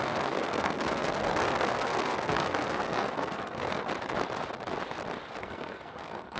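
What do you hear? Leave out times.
Wind rushing over the microphone of a camera on a moving motorcycle, mixed with riding noise.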